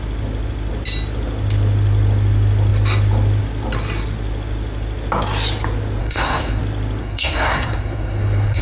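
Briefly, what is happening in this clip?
Kitchen knife and fork tapping, clicking and scraping on a plastic cutting board while cooked octopus is cut into cubes. The taps come irregularly and bunch together in a few spells, over a steady low hum.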